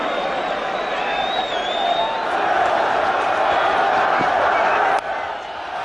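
Stadium crowd at a cricket ground, a steady din of many voices that swells and then cuts off suddenly a little after five seconds. A faint wavering whistle comes from the crowd about one and a half seconds in.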